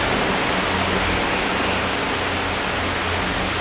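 Steady low hiss of room tone, with no distinct sound.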